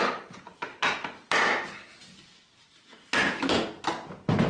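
Hard plastic Milwaukee Packout tool boxes being handled: a run of about seven sharp knocks and clunks from lids, latches and stacked cases, with a short pause in the middle.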